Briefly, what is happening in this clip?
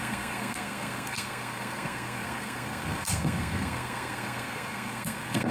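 Scattered short clicks and light knocks of pliers and small parts handled on a wooden speaker baffle while the wiring is worked on.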